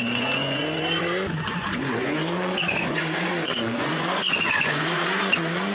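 Rally car engines revving hard through tarmac hairpins. First an Opel Adam's engine climbs steadily. About one and a half seconds in it gives way to a Mitsubishi Lancer Evolution's engine, rising and dropping in pitch several times with lifts and gear changes, with brief tyre squeals.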